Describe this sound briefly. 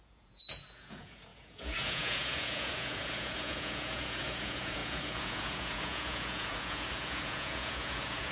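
Hobart LXiH undercounter dishwasher.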